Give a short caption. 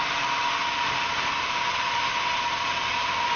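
Large vertical sawmill band saw running with a steady high whine as slabs of red durian wood are fed through the blade.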